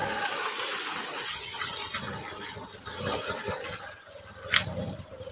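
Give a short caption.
Auto-rickshaw running at low speed as it turns on a dirt lane, its small engine pulsing unevenly under body rattle.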